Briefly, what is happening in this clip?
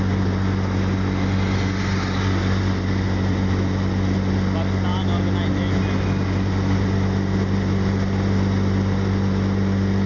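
A steady, low vehicle engine drone that holds one pitch, with no revving or change in level.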